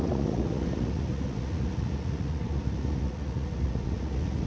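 Wind buffeting the microphone on the open deck of the Tokyo Bay ferry Kanaya-maru under way: a steady low rumble with no distinct events.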